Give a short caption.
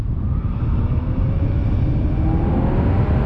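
Car driving on an open road.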